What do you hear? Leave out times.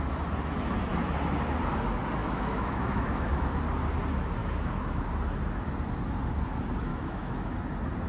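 City road traffic: a steady low rumble with several vehicles passing one after another, each swelling and fading.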